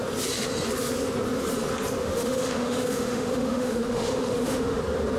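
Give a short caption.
Honeybees flying in numbers at the entrances of wooden hives, a steady buzzing hum.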